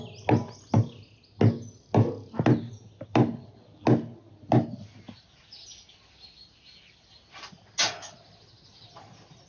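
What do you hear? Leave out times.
Hatchet chopping a clump of animal hair on a wooden stump block.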